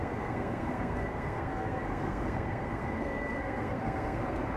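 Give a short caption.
Kintetsu 2610 series electric train heard from inside motor car Mo 2668 while running between stations: a steady rumble of wheels on rail with a steady whine from the traction motors and gearing, and a few faint clicks.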